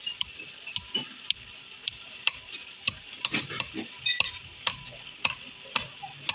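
Hand hammer striking red-hot steel held in tongs on a steel anvil block, about two blows a second, some with a short metallic ring, over a steady hiss from the forge fire.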